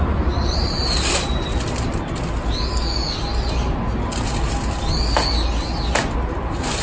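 A small bird calling: a short, arched, rise-and-fall note repeated every second or two, over a steady low hum. About four and a half and five and a half seconds in come two sharp claps less than a second apart, like the two hand claps of a Shinto prayer.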